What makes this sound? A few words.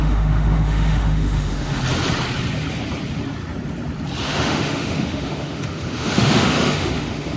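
waves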